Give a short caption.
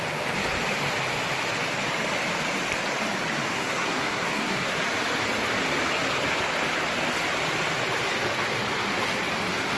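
Small mountain stream running over rock ledges in little cascades: a steady rush of water.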